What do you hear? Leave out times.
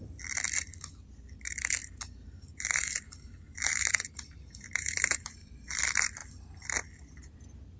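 Scissors snipping through the bristles of a small paintbrush.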